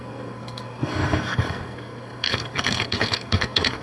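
A quick run of about a dozen sharp clicks, typing on a keyboard, starting about halfway through after a faint low rustle.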